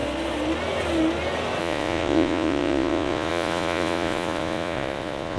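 John Deere skid steer loader's diesel engine running and revving under load while digging, its pitch rising and falling. The low drone and the loudest tone drop out about three and a half seconds in.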